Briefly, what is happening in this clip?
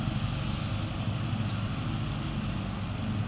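Engine of a 14-foot-wide lawn mower running steadily under cutting load, a low pitched drone that fades slightly as the mower moves away.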